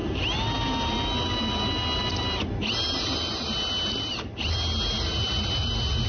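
Cordless drill motor whining as it spins a fuel injector held in its chuck, used as a makeshift lathe to widen the injector's o-ring groove with a drill bit held against it. The drill spins up about half a second in and runs in three spells, stopping briefly twice.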